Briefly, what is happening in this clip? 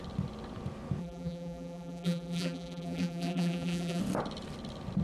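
Kitchen knife slicing pickling cucumbers lengthwise into spears on a wooden cutting board: irregular sharp knocks of the blade striking the board, in clusters with short pauses between.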